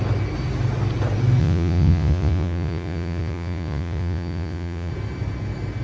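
Low, steady engine hum in the background, swelling about a second in and then easing back to a lower drone.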